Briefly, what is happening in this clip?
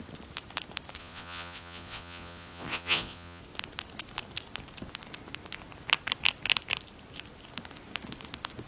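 Grey squirrel chewing a hard treat held in its paws, a rapid, irregular run of small crisp crunches and clicks coming in clusters.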